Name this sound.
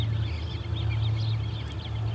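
osprey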